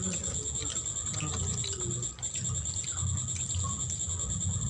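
Fingers mixing and scraping rice and dal curry on a plastic plate, with soft irregular squishing and small clicks.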